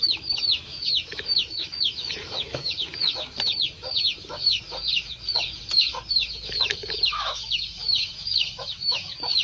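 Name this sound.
bird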